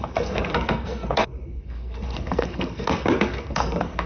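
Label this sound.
paper bag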